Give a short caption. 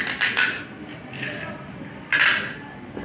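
Plastic toy kitchen pieces clicking and clattering as a plastic toy knife and toy fruit are handled and cut.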